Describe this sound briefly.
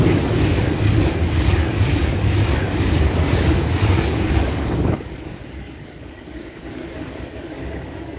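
A train passing the platform at speed.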